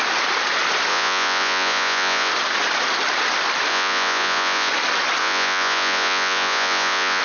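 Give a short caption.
Steady, unbroken rush of flowing water, like a stream, holding an even level with no swells or separate splashes.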